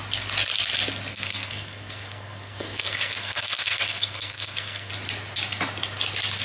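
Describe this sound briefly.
Paper sandwich wrapper crinkling in several bursts as a bacon McGriddles sandwich is handled and bitten into.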